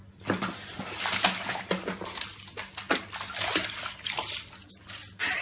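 Water splashing and sloshing in a filled bathtub as a cat thrashes in it, with irregular splashes from about half a second in, over a steady low hum.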